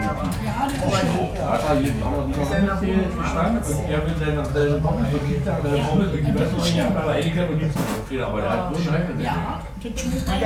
berlin, gropiusstadt, wildmeisterdamm - ideal pavillion
pub ambience early afternoon